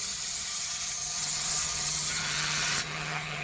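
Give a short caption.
S8 S468JP automatic edge banding machine running, a steady hum with a few whining tones from its motors.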